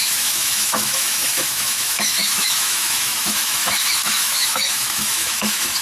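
Diced chicken sizzling gently in a frying pan while a wooden spatula stirs it. The spatula scrapes and knocks against the pan in short, irregular strokes.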